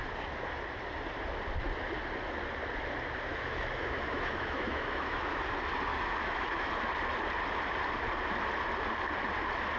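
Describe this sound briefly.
Shallow river water rushing over rocks in riffles, a steady rush with no break.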